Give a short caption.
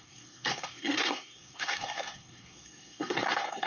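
Irregular bursts of rustling and scraping as an egrek, the long-pole sickle used for harvesting oil palm, is worked against the palm's fronds.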